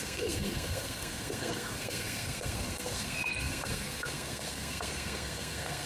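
Chicken wings and vegetables cooking in a metal pan over a wood fire: a faint steady sizzle with scattered pops and clicks. A short high chirp sounds about three and a half seconds in.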